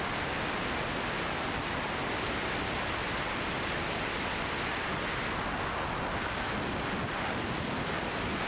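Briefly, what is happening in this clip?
Loud, steady wind rush over the microphone of a camera carried on a fast-flying FPV wing, with no motor tone standing out above it.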